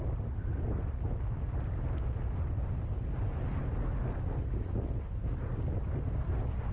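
Steady loud rumble of wind buffeting the microphone of a camera carried by a downhill skier, over the continuous hiss and scrape of skis on packed snow.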